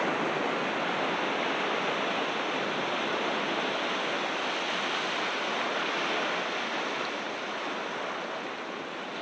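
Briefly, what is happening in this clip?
Ocean surf washing onto a beach, a steady wash that swells with each set of breaking waves.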